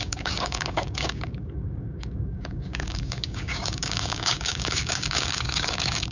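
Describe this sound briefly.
Foil wrapper of a 2012 Bowman Draft jumbo baseball card pack being torn open and crinkled by hand, in irregular crackles and rustles.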